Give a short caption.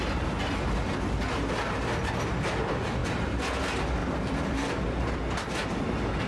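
Freight train's hopper wagons rolling past close by, their wheels clattering on the track with a steady run of sharp irregular clicks and knocks.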